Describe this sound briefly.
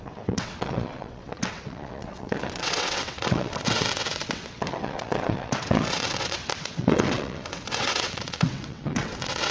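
Fireworks going off, a dense run of bangs and pops at irregular intervals.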